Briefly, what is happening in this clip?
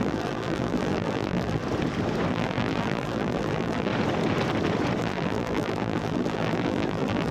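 Wind rushing over the microphone of a Garmin Virb 360 action camera on a road bike ridden at speed: a steady rushing noise.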